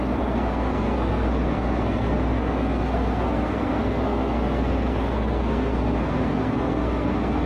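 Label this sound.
mechanical hum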